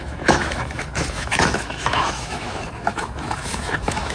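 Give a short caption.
Cardboard charger box being handled and opened by hand: scattered sharp clicks and taps of the box and its flaps.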